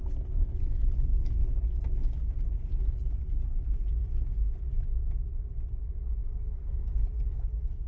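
Jeep driving slowly on a dirt road, heard from inside the cab: a steady low rumble of tyres and drivetrain, with scattered light ticks of gravel.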